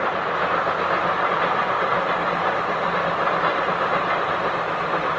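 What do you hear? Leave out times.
Steam locomotive C57 180, a JNR Class C57, running with its train of coaches along the line, the sound growing steadily louder as it approaches.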